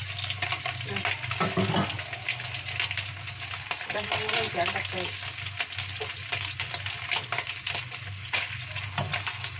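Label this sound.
frying fish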